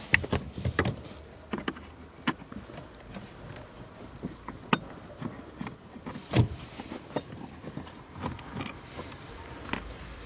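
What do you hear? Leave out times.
Scattered clicks and light knocks of a Phillips screwdriver and hands working on the screws of a metal bracket among the plastic trim under a car's dashboard, at irregular times.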